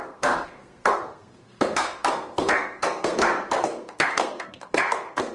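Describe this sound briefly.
Hand clapping: a few slow, spaced claps.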